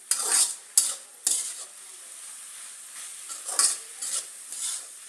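Metal spoon stirring and scraping sautéed amaranth greens around a steel pan in a series of short strokes, over a light sizzle of the greens cooking. The strokes bunch in the first couple of seconds and again near the end.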